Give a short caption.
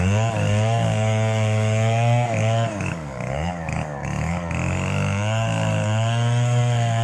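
070 chainsaw, a large two-stroke saw with a long bar, cutting into a mahogany trunk under load.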